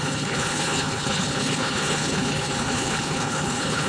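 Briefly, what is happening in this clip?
Haas SL20 CNC lathe running with its spindle turning at about 1000 RPM.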